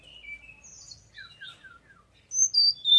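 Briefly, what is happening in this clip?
Blue flycatcher (tledekan) singing. Soft scattered chirps and twitters are broken by three loud phrases of short whistled notes.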